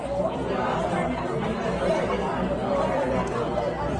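Indistinct chatter of many diners talking at once in a busy restaurant dining room.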